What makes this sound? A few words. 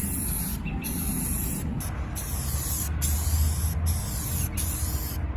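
spray paint can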